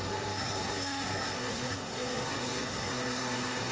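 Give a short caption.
Valtra A93 tractor's diesel engine running at a steady speed, driving an Agrimaster KP2600 flail mower through the PTO as it cuts grass.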